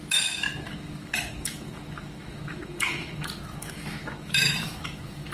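Eating soup: a metal spoon clinking against a ceramic bowl about six times, a few clinks ringing briefly, with faint chewing between.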